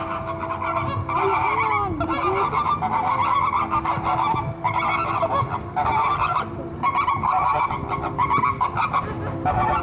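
A flock of flamingos honking in a loud, goose-like chorus, in bouts of a second or two with short breaks, as they call during their group marching display.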